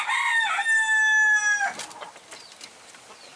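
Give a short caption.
Roosters crowing: four long crows.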